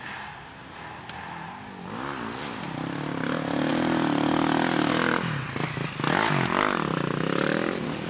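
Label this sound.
motorcycle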